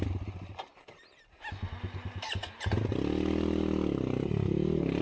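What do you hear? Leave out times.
Kawasaki KLX 150 single-cylinder four-stroke dirt-bike engine revving up and down as the bike climbs a rocky trail, with knocks from the rough ground.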